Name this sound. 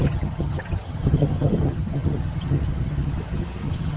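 wind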